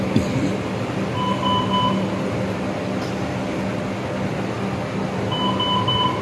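A medical equipment alarm on a neonatal intensive care bed sounds a quick triple beep twice, about four seconds apart, over a steady low hum of equipment.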